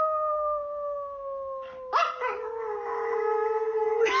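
Pomeranian howling: one long note that sags slowly in pitch. About two seconds in, a second howling voice joins and overlaps it. Near the end it breaks into a quick run of short warbling yips.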